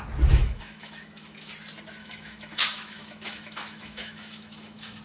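Trigger spray bottle of insecticide squirting into a kitchen cabinet: a heavy dull thump about half a second in, then a sharp spray hiss near three seconds, followed by a few fainter short squirts. A low steady hum runs underneath.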